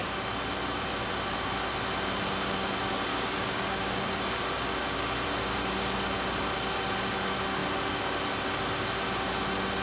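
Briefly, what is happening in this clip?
Industrial laser coil-joining welder running: a steady machine drone with several steady tones.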